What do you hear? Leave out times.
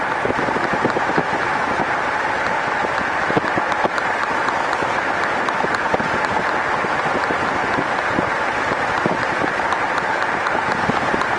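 Steady, loud rushing noise with a fine crackle: wind and road noise of a moving car.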